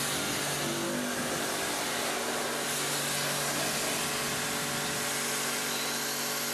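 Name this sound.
pressure washer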